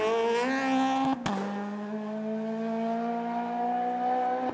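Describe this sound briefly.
Rally car engines at full throttle.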